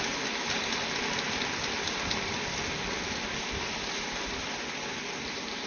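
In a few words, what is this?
applause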